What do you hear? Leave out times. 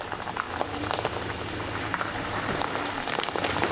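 Off-road vehicle moving over a forest track: steady tyre and running noise with many small crackles and clicks throughout.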